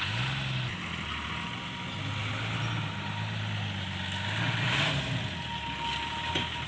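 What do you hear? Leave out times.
Heavy diesel truck engine running as the truck pulls slowly forward.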